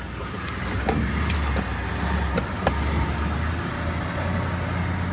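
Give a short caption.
Engine and cab noise of a four-wheel drive driving down a rough, rutted dirt track, with a few sharp knocks and rattles as it jolts over the bumps.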